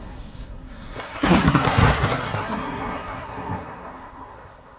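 A thunderclap comes about one and a half seconds in. It is a sudden crack that rumbles and fades over the next few seconds, over steady rain.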